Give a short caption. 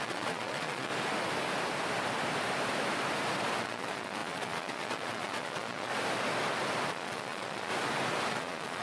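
Stream water flowing steadily, a loud even rush with no breaks.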